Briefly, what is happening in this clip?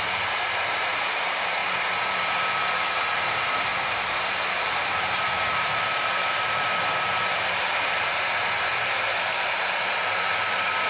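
Bosch heat gun running steadily, its fan blowing with a constant hum and a thin steady whine, as it shrinks heat-shrink tubing over a cable splice.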